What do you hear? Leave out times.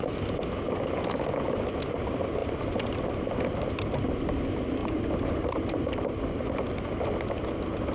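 Rain from a severe thunderstorm: a steady hiss of rainfall with many sharp, irregular drop hits against the window glass.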